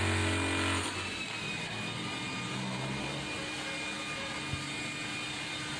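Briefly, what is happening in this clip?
Hilti TE 800-AVR electric demolition hammer running with its chisel in a concrete wall, a steady, loud, rapid hammering as it chips the concrete away.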